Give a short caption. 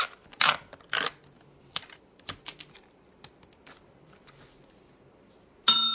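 Black nylon cable ties pulled tight around a compact camera.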